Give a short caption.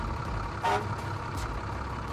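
Steady mechanical hum around a parked fire engine, with held whining tones throughout.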